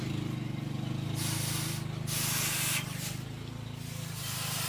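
Hot forged steel knife blade held in a water trough, hissing and sizzling in several bursts as it is quenched and moved through the water. A steady low mechanical drone hums underneath.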